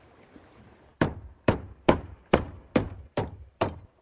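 A hammer driving nails into wooden boards: seven sharp, even blows, about two a second, starting a little over a second in.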